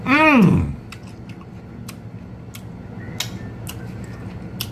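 Close-miked chewing of a raw mini sweet pepper: irregular crisp crunches and mouth clicks. About half a second in there is a short voiced exclamation whose pitch rises and then falls, and another begins right at the end.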